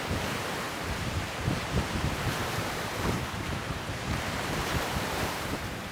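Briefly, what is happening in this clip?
Waves lapping on a lake shore in strong wind, with wind buffeting the microphone.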